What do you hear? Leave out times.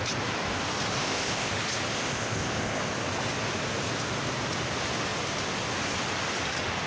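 Steady rushing roar of the Torsa river in flood, running above danger level after non-stop rain, with a few light clicks over it.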